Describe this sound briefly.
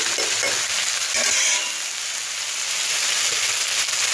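Chopped colocasia stems sizzling in hot oil in a pan while being stirred with a spatula.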